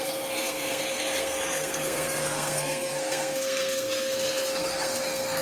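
Stick (MMA) welding arc from a Multipro 160A inverter welder burning a 3.2 mm electrode at 120 amps: a steady hiss with a constant tone under it. The arc runs stable.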